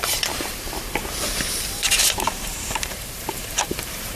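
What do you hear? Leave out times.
A few scattered, sharp light clicks and taps of a knife working into the crust of a round loaf of bread, with the loaf being handled.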